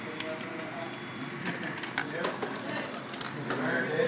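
Indistinct background voices over a steady hum, with scattered sharp clicks and knocks from the camera being handled and moved.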